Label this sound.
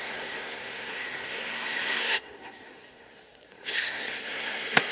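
cutting torch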